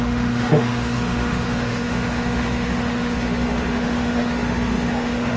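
Aquarium pump and filtration running: a steady low hum with water trickling. A single short click about half a second in.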